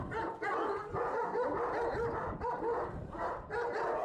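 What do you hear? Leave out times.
Kurdish shepherd dogs barking in a fight.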